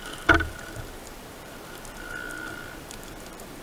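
Underwater sound picked up by a camera on a speargun during a dive: a single knock about half a second in, then faint scattered ticks, a low rumble and a brief faint thin tone past the middle.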